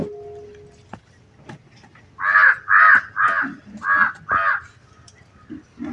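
A crow cawing five times in quick succession, starting about two seconds in.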